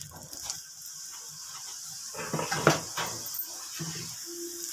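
Oil sizzling steadily on a hot nonstick tawa under a rice-flour roti, with a few knocks and scrapes against the pan, the loudest a bit past halfway.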